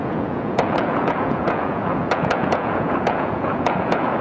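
High-rise tower fire: a loud, steady rushing roar with about a dozen sharp, irregular pops and cracks over it.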